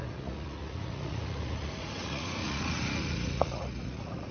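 A road vehicle driving past, its engine and tyre noise swelling to a peak about two and a half seconds in and then fading, with one brief sharp click just after the peak.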